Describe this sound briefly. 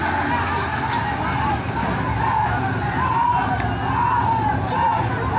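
Truck engines running with a crowd of voices shouting over them.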